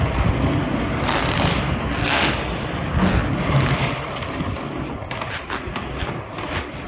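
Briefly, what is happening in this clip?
Seba FR180 inline skate wheels rolling fast on asphalt, a steady low rumble with a few brief louder rasps, echoing in an underground car park, with a car driving nearby.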